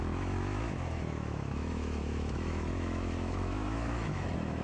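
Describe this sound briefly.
Yamaha YFZ450R quad's single-cylinder four-stroke engine running hard in race riding, revving up and dropping back again and again as the throttle is worked.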